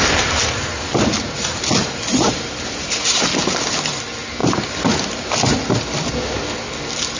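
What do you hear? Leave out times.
Shrink-wrapped multipacks of plastic drink bottles being set down on a pallet, giving about ten irregular knocks and thuds with plastic crinkle.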